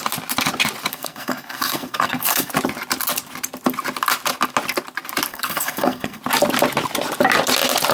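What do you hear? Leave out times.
Cardboard packaging and tape being handled and pulled apart by hand.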